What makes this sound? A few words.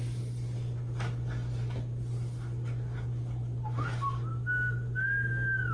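whistling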